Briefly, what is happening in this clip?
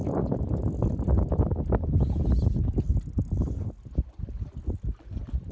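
Wind rumbling on the microphone on an open boat.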